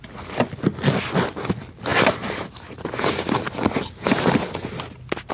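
Crinkling, crackling handling noise with scattered sharp clicks as a cordless ratchet is handled in its carrying case.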